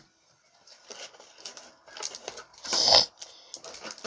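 Handling of Pokémon cards and a foil booster pack wrapper: scattered small clicks and crinkles, with a louder crinkling burst about three seconds in.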